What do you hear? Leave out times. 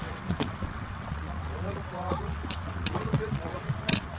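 Pallbearers setting a metal casket down onto a graveside lowering-device frame: several sharp knocks and clicks.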